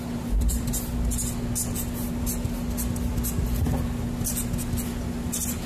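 Felt-tip marker writing on paper: short scratchy strokes in irregular runs as letters are formed. A faint steady hum runs underneath, and there is a low thump about half a second in.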